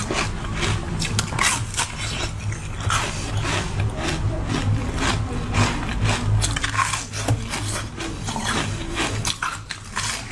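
Close-up crunching and chewing as a blue, bead-covered food is bitten: a dense run of sharp crackling crunches, with a low hum underneath.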